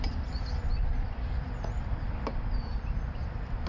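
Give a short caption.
Screwdriver and the plastic housing of an Echo PB-500H backpack blower being handled on a table: a few scattered clicks and knocks.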